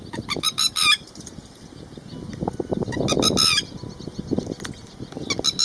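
Red-wattled lapwing calling: three quick runs of sharp, repeated notes, about half a second in, at about three seconds, and near the end.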